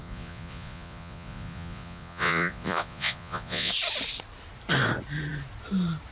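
A man sobbing. After a quiet start, sharp breaths and sniffs begin about two seconds in, followed by a longer breathy exhale and two short low whimpers near the end.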